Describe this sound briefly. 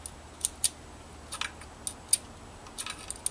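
Irregular light clicks and clinks of small metal and plastic motor parts being handled and fitted by hand.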